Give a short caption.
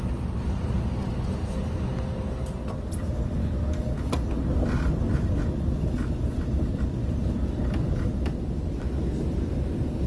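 Steady low rumble and running noise inside the passenger cabin of a KTX-Cheongryong high-speed train under way.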